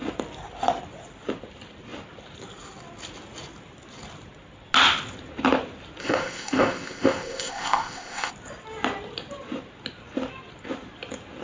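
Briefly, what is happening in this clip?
A person eating.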